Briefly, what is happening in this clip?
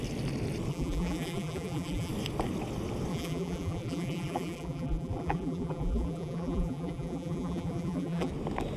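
Sausages, peppers and egg frying in a small pan on a portable gas-canister stove. A steady low rushing noise runs under scattered clicks and scrapes of a wooden spatula against the pan.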